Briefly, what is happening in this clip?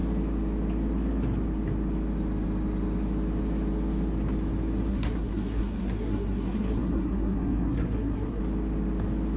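Bobcat E10 mini excavator's diesel engine running steadily at working speed while the bucket digs into the hillside, with a few faint light clicks scattered through.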